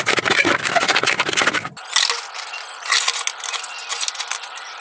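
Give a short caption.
A utility knife cutting thin clear plastic from a large water gallon.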